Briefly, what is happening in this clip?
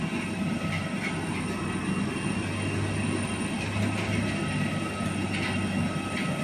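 Steady turbine whine of aircraft on an airport apron over a low rumble, growing gradually louder.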